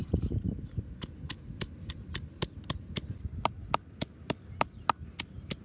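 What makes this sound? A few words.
knocking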